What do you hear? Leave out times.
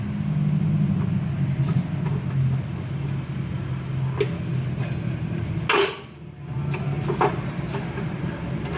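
Metal tools clinking and knocking against a removed steering rack and tie rod.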